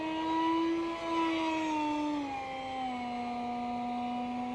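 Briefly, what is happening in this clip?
Whine of an electric RC park jet in flight: a Fasttech 2212/6 2700 Kv brushless outrunner motor spinning an RC Timer 6x3x3 carbon three-blade prop.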